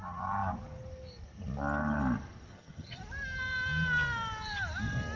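Nelore cattle mooing: two short, low moos, then a long, higher-pitched bawl from about three seconds in that dips in pitch as it ends, with another call starting near the end.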